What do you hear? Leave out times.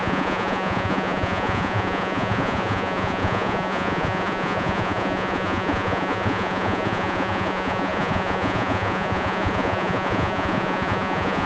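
Steady rushing of falling water, an even roar that does not change.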